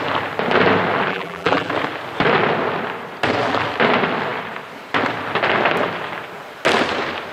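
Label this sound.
fireworks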